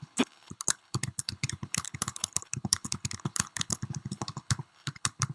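Typing on a computer keyboard: a quick run of keystroke clicks, with a short pause about half a second in and another near the end.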